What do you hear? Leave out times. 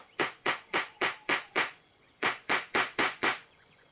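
A metal lathe runs steadily while a drill bit in the tailstock chuck bores into the spinning workpiece.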